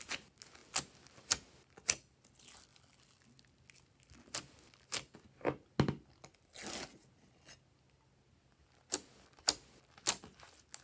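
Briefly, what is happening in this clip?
Thick glossy slime being squeezed, pressed and stretched by hand, giving irregular sticky pops, clicks and crackles as it pulls apart.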